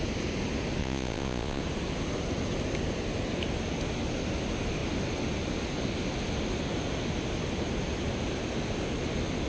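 Steady rush of wind buffeting the microphone over the sound of a swollen, fast-flowing river. Near the end a sharp click is followed by a brief dropout to silence before the rushing resumes.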